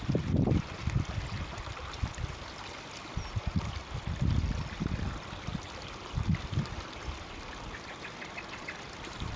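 Steady trickle of running water at a koi pond. Irregular low rumbles of wind buffet the microphone, the loudest about half a second in.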